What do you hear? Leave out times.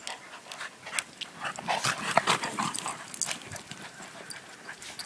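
Two dogs running and playing in snow.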